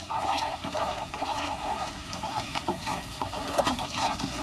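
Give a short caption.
Water churning and sloshing in a plastic drum as a PVC pipe stirs dry hydroponic fertiliser into it to dissolve.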